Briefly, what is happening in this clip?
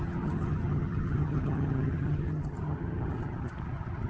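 Road traffic.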